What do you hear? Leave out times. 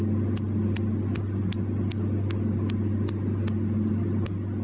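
Tattoo-removal laser firing on an eyebrow tattoo.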